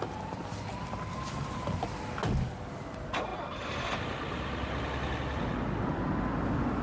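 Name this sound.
car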